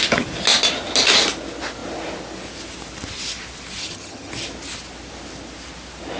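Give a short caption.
Yarn and knitted fabric rustling and scraping as a crochet hook is worked through the seam and the yarn pulled through.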